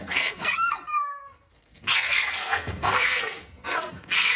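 Cats fighting: screeching and hissing in repeated bursts, with yowls that slide up and down in pitch. One longer, wavering yowl comes about a second in.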